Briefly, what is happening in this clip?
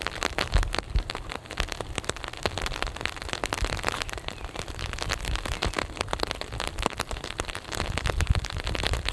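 Rain falling steadily, a dense crackle of drops on wet paving and boardwalk, with uneven low rumbling underneath.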